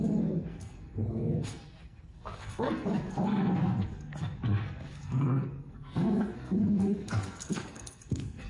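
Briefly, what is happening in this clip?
Small dogs, a miniature dachshund among them, growling in a string of short, low growls while they play-fight over a blanket.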